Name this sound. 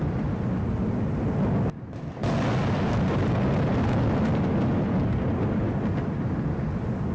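thunder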